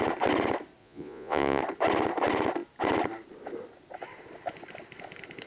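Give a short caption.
Airsoft electric gun firing short full-auto bursts of rapid clattering shots.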